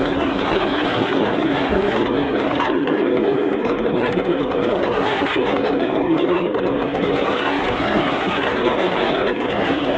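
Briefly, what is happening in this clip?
Motorcycle engine running steadily at road speed, heard from onboard, mixed with wind buffeting the microphone.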